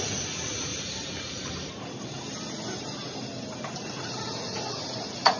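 Steady hiss, then two sharp hammer blows on metal near the end.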